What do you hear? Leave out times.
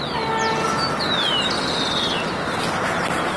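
Outdoor ambience of wild birds calling: high, quickly falling whistles and fast trills over a steady background hiss.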